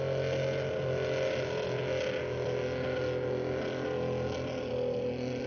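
Outboard motor of a tunnel-hull race boat running hard at speed. Its high, steady engine note dips slightly in pitch partway through and climbs back near the end.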